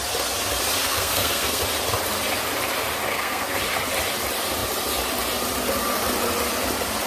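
Hornby Class 390 Pendolino model trains running on the layout's track: a steady rumble of wheels on rail with a faint motor hum, growing a little louder about half a second in as a train comes close.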